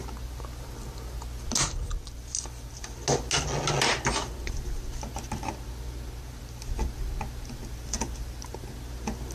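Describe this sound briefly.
Irregular sharp clicks and taps of small metal hand tools, a soldering iron tip and needle-nose pliers, against a laptop motherboard.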